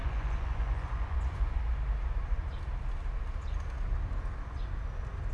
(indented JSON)
{
  "title": "all the mornings of the ... - aug 8 2013 thursday 08:07",
  "date": "2013-08-08 07:41:00",
  "latitude": "46.56",
  "longitude": "15.65",
  "altitude": "285",
  "timezone": "Europe/Ljubljana"
}